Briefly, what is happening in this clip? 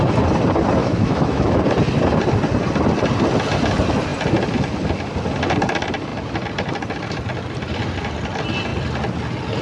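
Road noise of a moving motorcycle: wind rushing over the phone microphone, mixed with the engine and passing traffic.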